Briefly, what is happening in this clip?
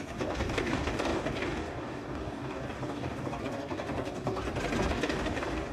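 ALCO RS-1 diesel-electric locomotive, with its six-cylinder turbocharged ALCO 539 engine, running with a steady low rumble.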